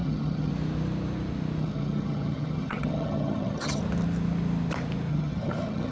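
Footsteps on dry leaves and twigs: a couple of sharp snaps and several short crunches from about two and a half seconds in, over a steady low hum.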